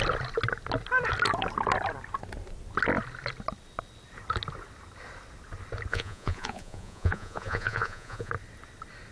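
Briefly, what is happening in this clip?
A diver moving through river water with the camera partly underwater.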